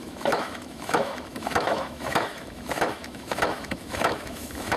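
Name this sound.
hatchet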